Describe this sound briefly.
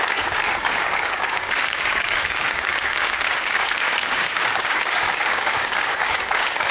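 Studio audience applauding, a steady dense clapping that holds at the same level throughout.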